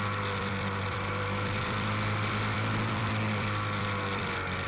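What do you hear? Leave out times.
Motorcycle engine heard from the bike's own onboard camera, its note rising and falling again and again as the throttle opens and closes through the bends, over a steady rush of wind noise.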